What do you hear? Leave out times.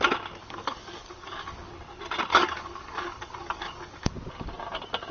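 Playground spinner seat being spun round, rattling and clicking in bursts.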